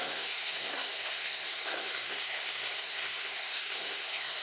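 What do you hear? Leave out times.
A few light clicks and knocks.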